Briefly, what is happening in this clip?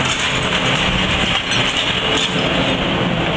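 Demolition excavator at work: its diesel engine and hydraulics running steadily under load, with rubble and masonry crunching and clattering in the grab.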